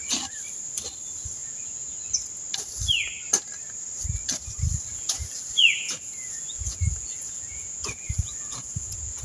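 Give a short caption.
Hand hoe chopping and scraping weedy soil in irregular thuds and clicks.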